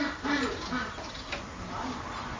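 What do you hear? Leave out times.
Scattered sharp metallic clicks and taps of a hand tool working on the Fiat 450 tractor's engine.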